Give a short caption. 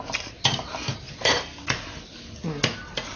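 A wooden spatula scraping and knocking against a black frying pan.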